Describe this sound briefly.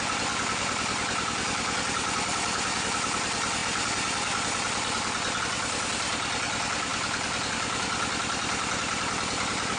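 Sawmill log band saw running steadily, sawing bayur timber into planks. The machine drone is continuous.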